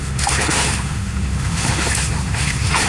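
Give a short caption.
Shallow muddy water and wet mud splashing and sloshing at irregular moments as a hoe digs in a flooded ditch and feet wade through it, with scattered knocks, over a steady low rumble.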